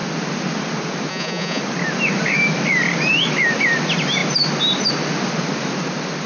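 A songbird sings one short phrase of quick, varied chirping notes that ends on a few higher notes. It starts a little over one and a half seconds in and lasts about three seconds, over a steady low background rumble.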